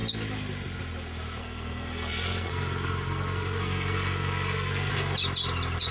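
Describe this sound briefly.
Off-road trial buggy's engine running at low revs.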